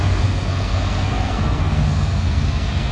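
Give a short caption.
Excavator's diesel engine running steadily at high revs.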